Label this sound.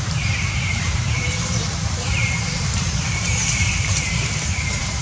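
animal call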